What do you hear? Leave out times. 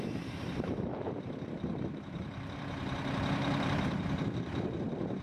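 Mack E7 12-litre inline-six diesel engine of a 2001 Mack RB688S truck running steadily at idle.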